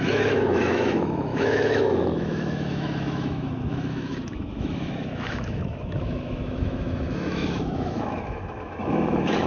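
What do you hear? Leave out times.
Traxxas TRX-4 RC crawler's electric motor and geartrain whining, the pitch rising and falling as the throttle is worked, with clicks and scrapes as the tyres and chassis climb over debris. The whine eases off and picks up again a few times.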